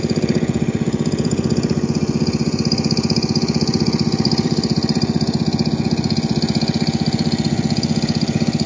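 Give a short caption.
Small portable engine-driven water pump running steadily at an even speed, pumping water up from the river through its hose.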